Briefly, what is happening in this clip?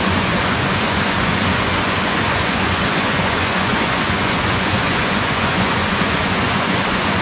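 Waterfall: falling water making a steady, even rush.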